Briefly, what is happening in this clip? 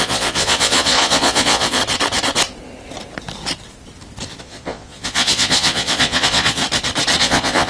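A metal fishing-lure blade being sanded by hand with sandpaper, in rapid back-and-forth scraping strokes.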